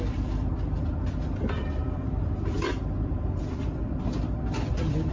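Steady rumble of kitchen background noise, with one sharp metal clank a little past halfway as an aluminium lid is handled on a foil-sealed pot of biryani.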